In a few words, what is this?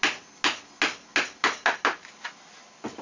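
wood block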